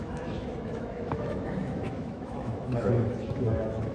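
Indistinct chatter of several people talking in the background, a little louder about three seconds in, with faint footsteps of people walking on stone paving.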